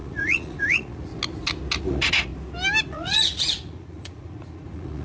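Green parakeets calling: shrill, harsh screeches mixed with pairs of short rising whistled notes, repeated for about four seconds and then stopping.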